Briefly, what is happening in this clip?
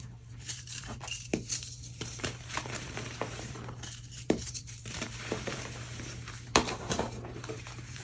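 Hands squeezing and crumbling powdery gym chalk: soft, irregular crunches and crackles as lumps break and powder packs, over a low steady hum.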